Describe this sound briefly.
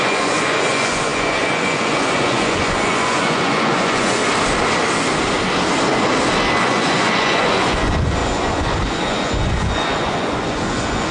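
Twin-engine Boeing 767 jetliner at takeoff thrust: a steady jet roar with a high whine that grows louder as it rolls down the runway and climbs away.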